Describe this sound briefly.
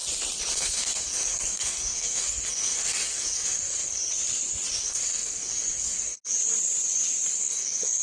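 Forest insect chorus.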